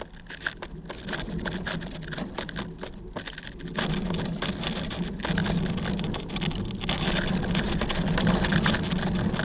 Lithuania, piece of cardboard on Maneiciai mound - piece of cardboard on Maneiciai mound
recorded with contact microphones. found object: piece of cardboard in wind